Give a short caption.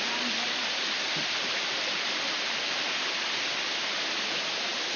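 Tiered waterfall pouring over rock close by: a loud, steady rush of falling water.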